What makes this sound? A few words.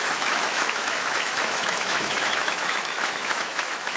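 audience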